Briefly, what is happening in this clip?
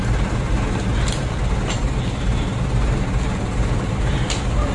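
Steady low mechanical hum, with a few isolated sharp clicks.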